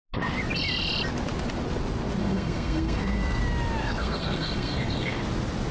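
Wild birds chirping and whistling over a steady low outdoor noise; the sound cuts in abruptly after a moment of silence.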